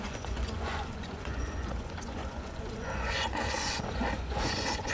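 Mouth sounds of eating stewed pork intestine: slurping and chewing, in a noisy burst about three seconds in. A few faint clicks come before it.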